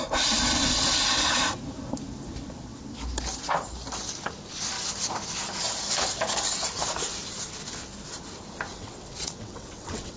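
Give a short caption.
A sheet of A4 paper being handled and folded by hand on a tabletop: irregular rustles, slides and crease strokes.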